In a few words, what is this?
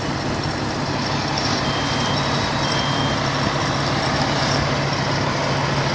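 vehicle engine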